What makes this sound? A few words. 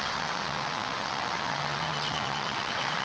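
background noise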